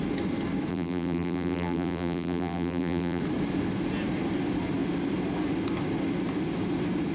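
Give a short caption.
Steady low cabin rumble inside a Boeing 737-800 taxiing, its CFM56-7B engines running.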